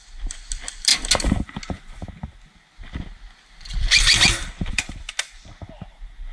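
Incoming airsoft fire: a quick run of sharp cracks and clicks about four seconds in, the loudest part, with a shorter run of clicks around a second in and scattered knocks between.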